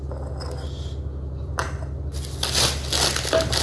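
Glass preserve jars being handled and set down on a hard tabletop: a sharp clack about two seconds in, then a run of rustling and small clicks as more jars are brought out.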